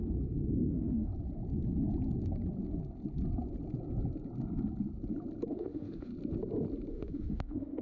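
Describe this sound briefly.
Muffled underwater rumbling and gurgling of moving water picked up by a submerged camera, surging unevenly.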